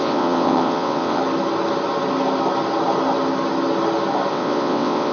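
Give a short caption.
Drilling machine spindle running steadily with a small drill bit fed down through the cast alloy oil pump body and drawn back out, opening the oil feed hole.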